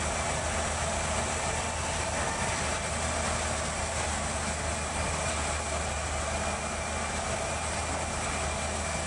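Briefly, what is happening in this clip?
Truck-mounted concrete pump's engine running steadily during a concrete pour, a constant low drone.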